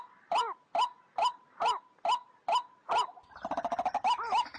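Waterbird calling: a short, loud call repeated about twice a second, each note arching in pitch. About three and a half seconds in, a second, rapid stuttering run of calls joins in over it.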